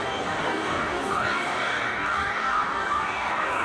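A crowd of fans screaming and cheering at a steady loud level, with high-pitched shrieks rising and falling above it from about a second in.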